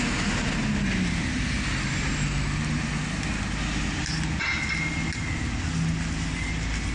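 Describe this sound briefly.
Street ambience dominated by a vehicle engine running steadily, with a few sharp clicks scattered through it.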